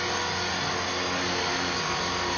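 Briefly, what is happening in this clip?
Align T-REX 450 electric RC helicopter spooling up.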